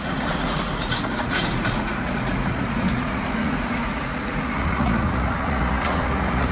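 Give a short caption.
Diesel engines of Sumitomo SH210 hydraulic excavators and dump trucks running steadily, with scattered sharp clanks and knocks as the excavators load laterite into the steel truck beds.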